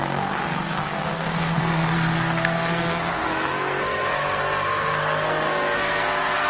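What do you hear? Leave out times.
Endurance race cars' V8 engines at racing speed.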